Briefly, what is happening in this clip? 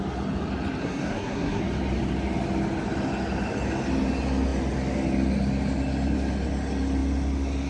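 WAG-7 electric locomotive and its train of ICF parcel vans running past at speed.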